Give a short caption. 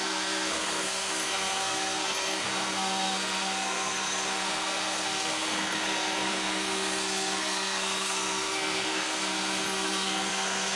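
A vacuum cleaner runs steadily through a hand-held hose nozzle held beside the bit, together with the steady whine of a CNC router spindle at about 9900 rpm milling a white sheet. The spindle tones come and go as the cut moves along.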